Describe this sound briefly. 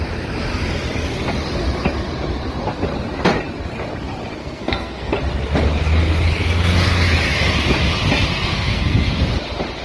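Interurban tram running along its track, its wheels clicking over rail joints.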